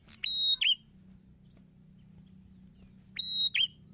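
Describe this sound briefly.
An ashy tailorbird (sold as a 'prenjak') calling repeatedly in the agitated 'fighting' mood that keepers prize.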